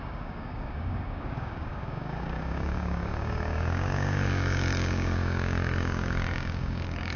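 A passing engine: a low drone that builds over several seconds, loudest about four and a half seconds in, then eases off slightly, with a hiss above it.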